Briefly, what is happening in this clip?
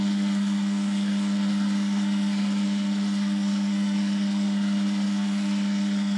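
BL250D bench lathe running at a steady speed, its motor and drive giving an even hum with one strong low tone.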